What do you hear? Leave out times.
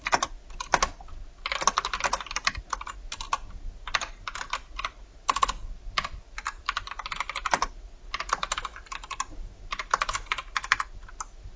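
Typing on a computer keyboard: rapid key clicks in runs, with brief pauses between words and phrases.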